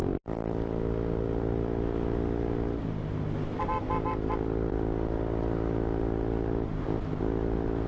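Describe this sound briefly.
Yamaha motor scooter's engine running steadily at cruising speed while being ridden, its pitch dipping and rising again a few times as the throttle changes.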